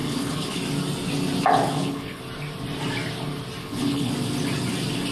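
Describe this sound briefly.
Water running from a bathroom sink's mixer tap and splashing into the ceramic basin while the tap and basin are scrubbed with a sponge.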